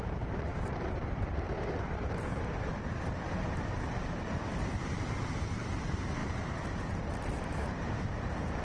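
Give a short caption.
Wind rushing over the microphone of a small on-board keychain camera strapped to a gliding Dream-Flight Alula, an unpowered RC flying wing. It is a loud, steady rumble with a faint high whistle that wavers slightly.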